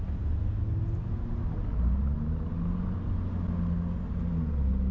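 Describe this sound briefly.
City street traffic.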